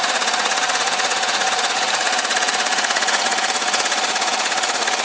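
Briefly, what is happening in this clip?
2005 Amaya single-head, 16-needle commercial embroidery machine stitching a design: a fast, steady run of needle strokes with an even tone running under it.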